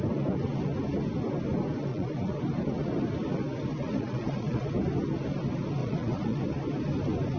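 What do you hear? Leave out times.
Steady rumbling drone of an icebreaking tug under way through sea ice: engine noise and the hull pushing through the ice, with a constant low hum underneath.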